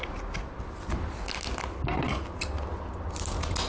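Foil wrapper of a trading-card pack crinkling and crackling as it is handled, in two clusters of short crackles: one about one and a half seconds in, another near the end.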